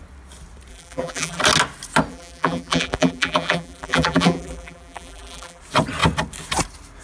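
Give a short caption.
Scattered sharp clicks and clinks of hand tools working a seized tailgate strut bolt, some coming in quick clusters, over a low steady hum.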